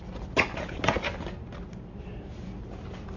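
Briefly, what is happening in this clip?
Plastic packaging crinkling as items are unwrapped from a camera box, with a few sharp knocks of the box and its parts.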